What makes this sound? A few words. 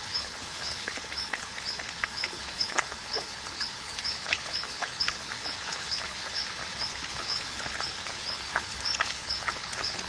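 bird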